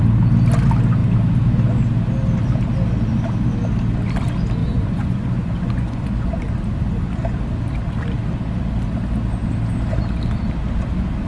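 A distant engine's low, steady hum, slowly fading, with a few faint high chirps and clicks over it.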